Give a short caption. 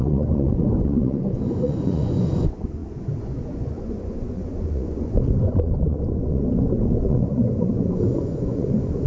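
Scuba breathing heard underwater.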